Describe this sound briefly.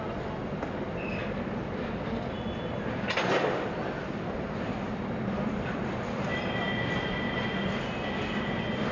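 Container-laden freight flat wagons rolling past at speed, a steady noise of wheels on rail.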